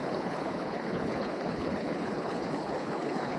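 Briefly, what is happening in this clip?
Rushing water of a shallow creek rapid.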